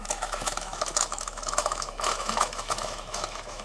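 Light, irregular crinkling and small clicks of a thin sheet of foil or parchment paper being handled and pressed by hand.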